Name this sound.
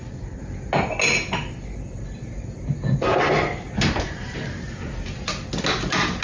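rooster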